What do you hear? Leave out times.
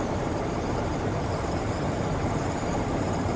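Steady in-cab driving noise of a 1968 International Harvester 1100D pickup cruising at about 40 mph: its 345 V8 running under light load, mixed with road and tyre noise.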